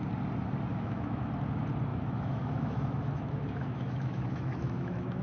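A steady low engine hum over an even outdoor hiss.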